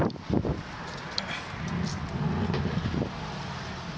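A car engine idling steadily, with wind noise on the microphone and a few soft knocks in the first second.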